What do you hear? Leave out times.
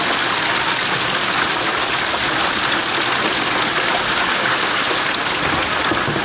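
Chicken pieces deep-frying in a vat of hot oil, a steady sizzle with a few faint knocks.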